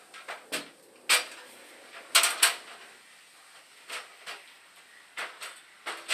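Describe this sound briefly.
Aluminium stepladder knocking and clanking as it is carried and stood up: a series of sharp knocks.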